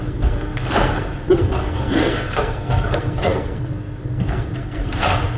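Cured expanding foam being trimmed off the back wall of a large glass tank: irregular scraping and rustling strokes, with one sharp click about one and a half seconds in.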